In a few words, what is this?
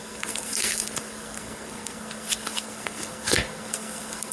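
slime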